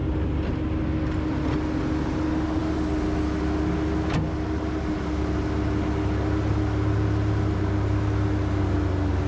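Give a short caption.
Caterpillar hydraulic excavator working: its diesel engine drones steadily under a constant hydraulic whine as it digs and dumps soil, with a couple of sharp knocks.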